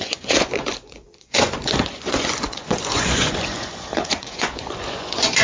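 White plastic wrapping on a cardboard box being slit with a small blade and torn open by hand: crinkling and tearing, broken by scattered sharp clicks, with a short pause about a second in.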